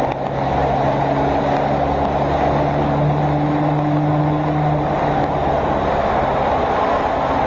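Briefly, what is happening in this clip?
Pickup truck engines running as the trucks drive through deep floodwater, over a steady rush of churned water.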